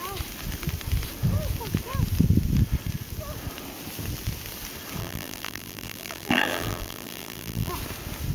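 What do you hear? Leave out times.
Boots trudging through deep fresh snow, crunching and crackling with each step, under a steady hiss.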